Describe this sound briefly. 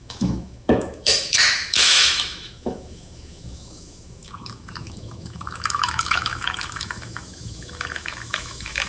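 Kitchen handling sounds.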